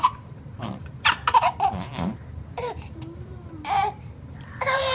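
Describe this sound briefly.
Baby giggling and laughing in short bursts while being crawled over by another baby, ending in a longer, loud drawn-out squeal.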